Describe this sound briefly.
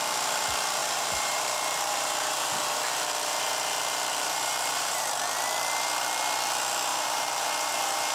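Electric bread knife running steadily, its blades sawing through a layer of camping-mat foam.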